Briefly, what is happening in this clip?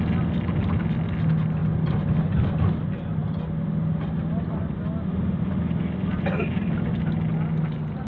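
Steady low drone and rumble of a moving vehicle's engine and road noise, heard from on board.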